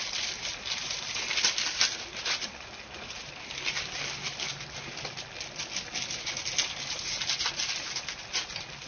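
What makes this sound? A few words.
spice packet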